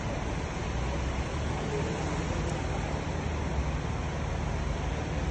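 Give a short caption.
Steady low rumble and hiss of buses idling in a bus interchange, with no single vehicle standing out.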